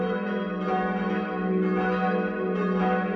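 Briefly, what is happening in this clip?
Full peal of four swinging church bells, cast in 1981 by Rudolf Perner and tuned F♯–G♯–B–D♯, all ringing at once. Their strokes overlap in a steady, unbroken ring over a deep hum.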